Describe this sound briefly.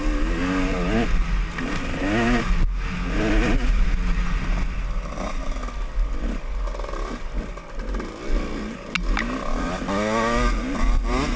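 Off-road dirt bike engine revving up and down on a rough trail, its pitch rising and falling again and again, with rattling from the bumpy ground.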